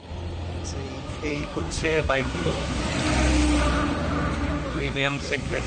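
A road vehicle passing on the highway: a rumbling engine and tyre rush that swells to its loudest a little past the middle, then eases off. Voices talking in the background.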